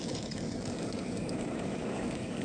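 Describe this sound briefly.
A metal baking tray knocks against a wooden counter a few times.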